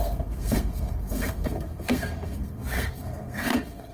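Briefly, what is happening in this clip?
Sewer inspection camera push cable being fed down a drain line: a steady low rumble with scattered sharp knocks and rubbing clicks.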